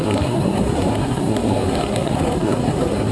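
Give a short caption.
Steady wind rush on a scooter-mounted microphone while riding at road speed, with the motor scooter's engine droning underneath.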